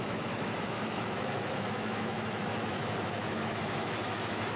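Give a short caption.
Electrically driven ŻEFAM DVBA wood chipper chewing through a log.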